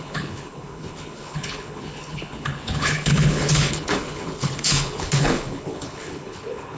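Knocks, clatter and thumps as cats scramble and climb in a swinging hanging hammock chair, with a dense run of sharp knocks about two and a half to five and a half seconds in.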